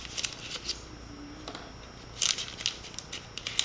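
A small cardboard packet of paper blending tortillons being handled and pulled open, giving short crackly rustles about half a second in and again about two and a half seconds in.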